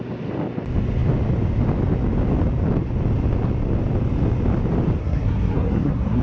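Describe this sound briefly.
Motorcycle ridden at speed, its engine mostly buried under heavy wind rush on the microphone.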